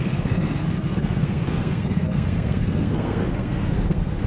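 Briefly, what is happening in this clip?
Racing go-kart's engine running at speed, heard from on board, with wind buffeting the microphone.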